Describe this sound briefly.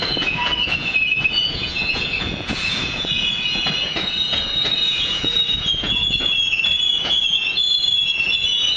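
Multilevel commuter train rolling in alongside the platform: a loud rumble of wheels with clicks over the rail joints.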